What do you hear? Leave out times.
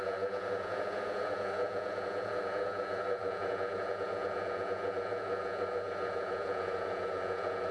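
Quadcopter drone's electric motors and propellers whirring in flight, picked up by the drone's own on-board camera: a steady buzzing hum holding a few fixed pitches.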